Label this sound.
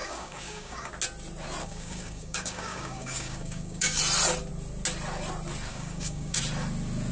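spatula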